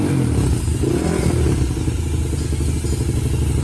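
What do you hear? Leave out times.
Motocross bike engine revved by hand on the stand.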